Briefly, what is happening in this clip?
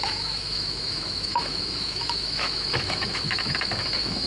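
Crickets chirring in a steady high drone.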